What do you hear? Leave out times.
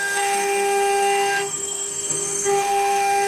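Spindle of a 1325 stone CNC router engraving a stone disc: a steady spindle whine.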